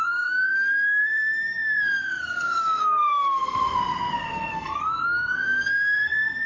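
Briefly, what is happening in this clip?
Danish police siren wailing.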